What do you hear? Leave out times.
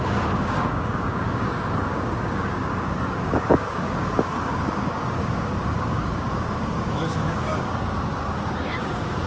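Car driving.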